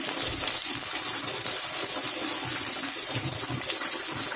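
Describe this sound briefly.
Shallots, curry leaves and mustard seeds sizzling in hot oil in a pressure cooker: a steady high hiss with fine crackles.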